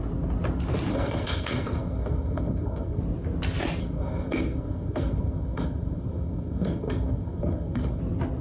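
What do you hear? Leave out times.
Scattered light plastic clicks and taps as a black plastic headlight bezel is handled and pressed into the opening in a golf cart's plastic front cowl.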